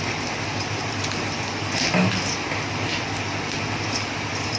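Perforated steel spatula scraping and clinking against a stainless steel pan while stirring grated coconut with fried dals. There are a few light clicks and a louder clink about two seconds in, over a steady low hum.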